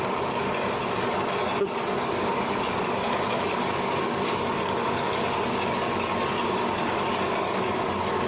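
Motorized power feed of a Bridgeport Series II vertical mill running, driving the knee down with a steady mechanical hum and whine. There is one sharp clack about two seconds in.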